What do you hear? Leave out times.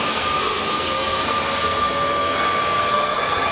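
Regional electric multiple unit pulling away, with wheel-on-rail rumble and its traction motors whining, the whine rising slowly in pitch as it gathers speed.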